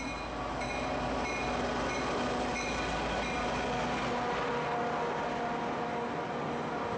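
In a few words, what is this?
passenger train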